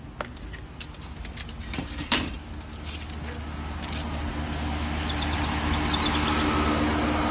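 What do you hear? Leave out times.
Footsteps and scattered small clicks.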